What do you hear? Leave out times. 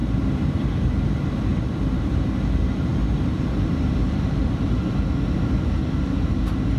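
Steady cabin noise of a Boeing 737-900 airliner in flight, heard from inside the cabin.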